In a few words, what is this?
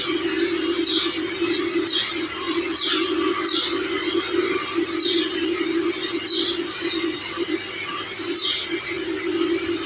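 bird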